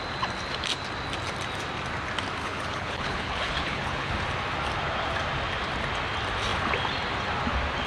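Steady outdoor background hiss, with a few faint clicks scattered through it and a thin high tone that fades out about one and a half seconds in.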